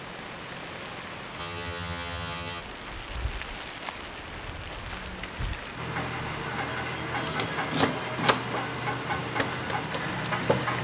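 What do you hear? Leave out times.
Kitchen prep room sound.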